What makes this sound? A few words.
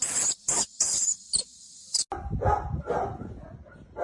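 dog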